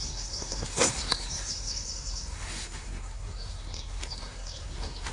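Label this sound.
birds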